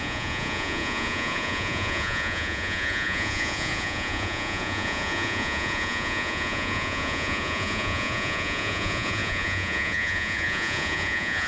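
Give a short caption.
Go-kart motor heard from on board, driven hard around a track. It rises in pitch along the straights and drops back for the corners, several times over.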